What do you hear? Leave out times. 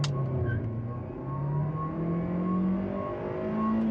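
Ford Focus Mk1's 1.6-litre 16-valve four-cylinder petrol engine accelerating hard, heard from inside the cabin. The engine note climbs steadily and drops back sharply at each upshift, several times.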